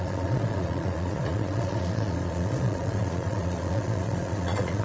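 Steady low kitchen hum with tofu frying in a pan on a gas stove. Near the end there are a couple of short clicks or scrapes as a spatula turns the tofu.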